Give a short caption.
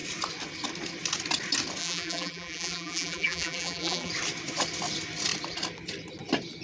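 Metal spoon clinking and scraping against steel cookware in short, irregular taps while a dessert mixture is stirred and spooned out.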